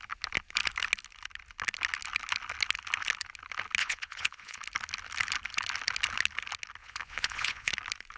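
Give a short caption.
Bicycle tyres hissing on a rain-soaked road, with many sharp taps of raindrops striking the GoPro and a low rumble of wind on the camera.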